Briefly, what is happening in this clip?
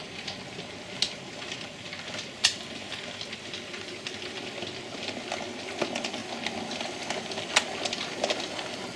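Model railway trains running along the layout's track: a steady rolling rumble with scattered sharp clicks of wheels on rail.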